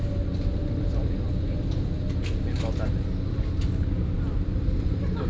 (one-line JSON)
{"title": "臺中火車站, Central Dist., Taichung City - In the station platform", "date": "2016-09-06 17:55:00", "description": "In the station platform", "latitude": "24.14", "longitude": "120.69", "altitude": "81", "timezone": "Asia/Taipei"}